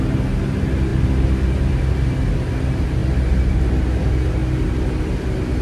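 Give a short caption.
Steady drone of a C-17 Globemaster in flight as heard on the flight deck: the four turbofan engines and airflow make a constant low hum with a few steady tones under an even hiss.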